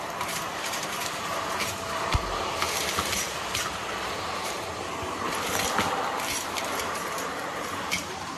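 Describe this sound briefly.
Small hard bits of debris rattling and clattering, with many sharp irregular clicks and a faint steady hum under them at times.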